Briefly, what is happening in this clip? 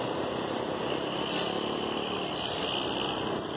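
Steady highway traffic of trucks and cars passing at speed.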